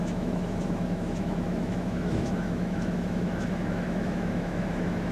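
Steady background rumble of a railway station, with a constant low hum and a few faint ticks, and no train passing.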